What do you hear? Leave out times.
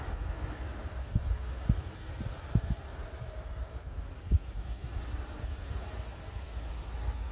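Low rumble of wind and handling noise on the microphone.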